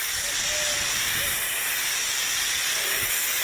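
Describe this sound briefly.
Pressure washer's high-pressure water jet spraying onto porcelain patio slabs: a steady hiss.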